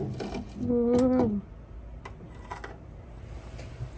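Light clicks and knocks of a microwave door being opened and a ceramic bowl being handled. About a second in there is a short steady tone lasting about half a second that dips in pitch as it stops.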